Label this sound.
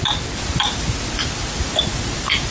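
ticking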